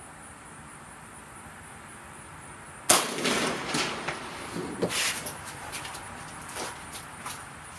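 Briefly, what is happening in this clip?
A modded .25 calibre AirForce Condor SS PCP air rifle firing a single shot, a sharp crack.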